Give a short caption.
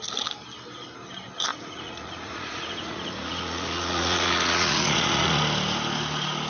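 Night insects trilling steadily, one high pulsing trill and a higher steady whine.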